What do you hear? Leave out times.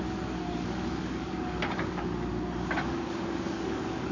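Diesel engine of a JCB 3DX backhoe loader running steadily while the backhoe arm swings and digs in the soil.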